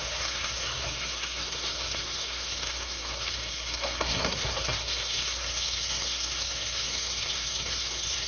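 Ribeye steak sizzling steadily in melted butter with garlic and thyme in a cast-iron skillet, at the butter-basting stage. A silicone spatula stirs and scrapes through the butter, a little more audibly about three and a half seconds in.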